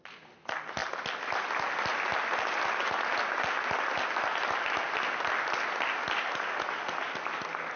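Audience applauding: the clapping breaks out about half a second in, holds steady, and begins to die away near the end.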